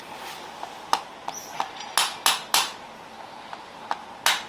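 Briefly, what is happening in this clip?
Ratcheting screwdriver clicking as bolts are run in on an engine's crankshaft oil seal housing.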